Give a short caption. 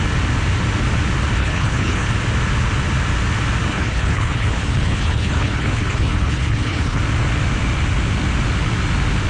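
Weight-shift ultralight trike in cruise flight: its engine runs at a steady drone under heavy wind rushing over the wing-mounted microphone.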